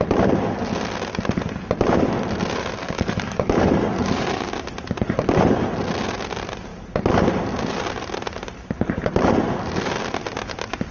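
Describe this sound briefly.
Brothers Pyrotechnics 'Starring' 16-shot Roman candle battery firing.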